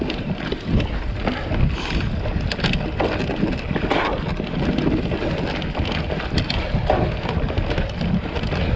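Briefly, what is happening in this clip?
Mountain bike ridden off-road: steady tyre noise on a dirt trail, with scattered clicks and rattles from the bike.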